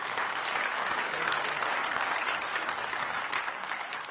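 Audience applauding, a dense steady clatter of clapping that dies away near the end.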